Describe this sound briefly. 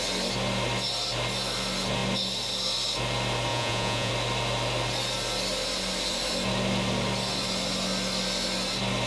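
Benchtop combination belt and disc sander running with a steady motor hum. A small wooden handle is pressed against the sanding disc again and again to round it off, giving a grinding rasp that comes and goes with each pass.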